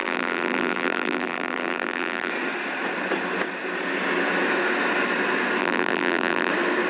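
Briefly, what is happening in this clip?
A San Martín line passenger train in motion, heard from inside the carriage: a steady running noise from the wheels and carriage.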